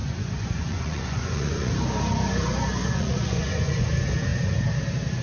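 Steady low rumble with an even hiss over it, the continuous outdoor background of wind or distant traffic, with a few faint thin tones showing about halfway through.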